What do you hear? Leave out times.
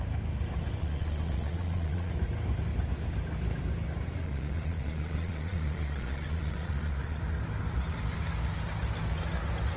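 Antique tractor engines, including two-cylinder John Deeres, running as the tractors drive past.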